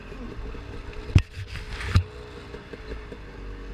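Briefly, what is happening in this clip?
KTM 250 XC-W two-stroke dirt bike engine running at low speed.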